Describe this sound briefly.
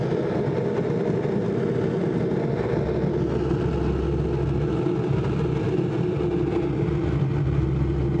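Steady rush of airflow around a glider's cockpit canopy in flight, with a low, even rumble that does not change.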